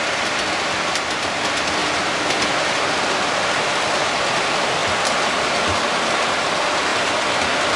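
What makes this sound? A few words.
model train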